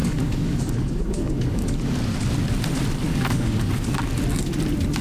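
Wind rumbling on the microphone, loud and steady. In the second half there are a few short cracks as a knife cuts through a crab's shell on a plastic cutting board.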